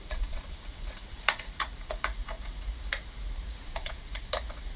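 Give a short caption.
Scattered light clicks and taps of hands and tools working on small plastic and metal parts of a small outboard's recoil starter, irregular.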